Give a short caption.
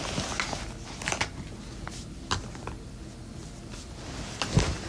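Handling noise close to a phone's microphone: soft rustling with scattered sharp clicks and knocks.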